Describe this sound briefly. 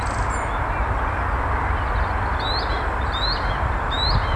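Birds calling over a steady outdoor hiss and low rumble.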